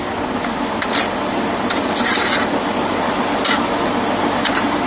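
Short-handled hoe (mammutti) chopping into dry, hard soil to dig a small pit, with about five sharp strikes, roughly one a second.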